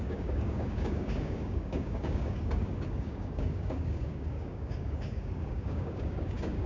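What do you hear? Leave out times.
Freight train autorack cars rolling past close by: a steady low rumble of steel wheels on rail, broken by frequent irregular clicks and clacks of wheels over the rail joints.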